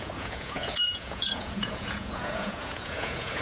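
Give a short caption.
Tableware clinking during a meal.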